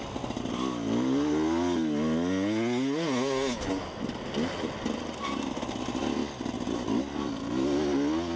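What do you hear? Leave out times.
Enduro motorcycle engine revving hard, its pitch climbing and dropping again and again as the rider accelerates, shifts and backs off through a race special test, heard close up on board.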